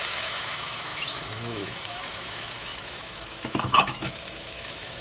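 Shredded chicken sizzling in hot oil as it lands on sautéed garlic and onion in a pot, a steady frying hiss. A short clatter about four seconds in.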